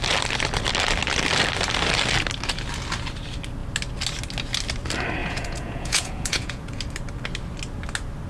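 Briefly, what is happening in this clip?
Crinkly packaging being handled and opened by hand, in two long spells of crackling with small clicks and quieter handling between: a replacement video-deck reel spool being unwrapped.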